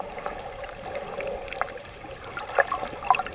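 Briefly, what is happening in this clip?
Muffled underwater sea ambience heard through a submerged camera: a steady wash of moving water with a few short clicks.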